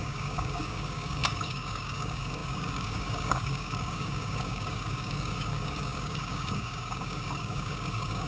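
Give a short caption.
Force 150 outboard motor idling with a steady low hum.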